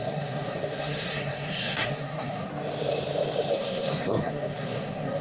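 A Ouija board planchette sliding and scraping across the board in short strokes under the fingertips, over a steady hiss and low hum of room tone. One short knock about four seconds in.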